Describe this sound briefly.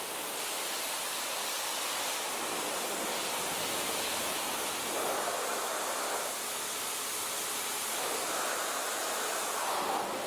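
High-pressure water jet from a pressure-washer lance spraying onto a car's bonnet: a steady hiss that shifts a little as the jet sweeps across the panel.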